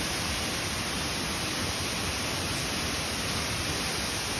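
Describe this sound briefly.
A waterfall rushing steadily, a field recording of falling water.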